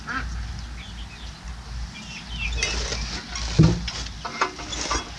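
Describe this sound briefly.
Farmyard poultry calling in a few short, nasal calls.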